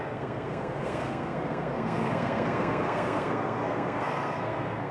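A woman breathing hard from exertion, a short breath about once a second, over a steady rushing hum.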